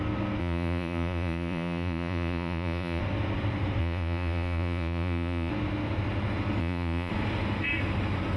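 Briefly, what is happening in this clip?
Caterpillar bulldozer's diesel engine running steadily.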